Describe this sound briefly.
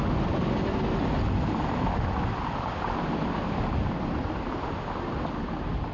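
City street ambience: passing traffic, scattered voices of passers-by, and wind buffeting the microphone with a heavy low rumble.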